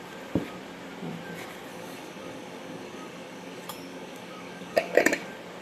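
Light knocks and clinks of tableware being handled at a table. The loudest is a quick cluster of clinks about five seconds in, over a steady low hum.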